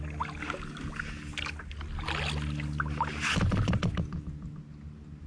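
Kayak paddling: paddle blades dipping and splashing in the water, with a burst of loud knocks and splashes about three and a half seconds in. A steady low hum runs underneath.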